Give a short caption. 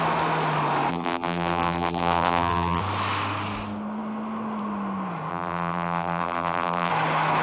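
A car engine running as the car drives along a road.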